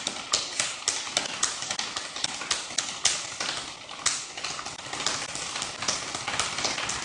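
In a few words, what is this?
tapping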